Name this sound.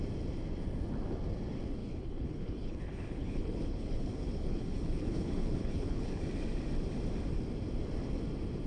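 wind noise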